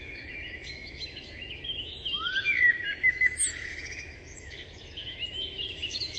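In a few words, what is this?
birds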